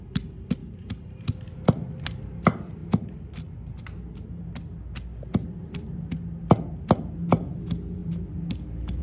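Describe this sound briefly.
Wooden pestle pounding ginger and garlic in a stone mortar.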